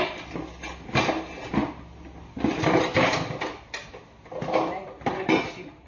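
Kitchen dishes and cutlery clattering: about a dozen irregular knocks and clinks of utensils against dishes, the loudest near the end.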